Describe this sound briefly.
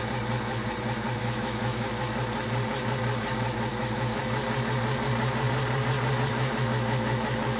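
Singer-made Spartan (327K-type) sewing machine running slowly under its own motor: a steady motor hum with the whir of the needle bar and take-up lever mechanism. It is turning over while the take-up lever's hinge-stud set screw is tightened to take out binding.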